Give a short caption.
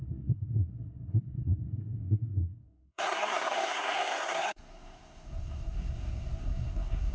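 A burst of loud video static.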